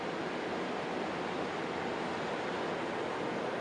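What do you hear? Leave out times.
Montreal metro MR-73 rubber-tyred train accelerating out of a station into the tunnel, heard from inside the car.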